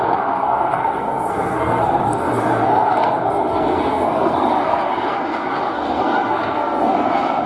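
Twin jet engines of an F/A-18 Hornet-family fighter running at high power as it climbs overhead: a steady, rushing jet noise that swells and eases slightly.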